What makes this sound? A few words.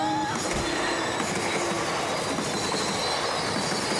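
train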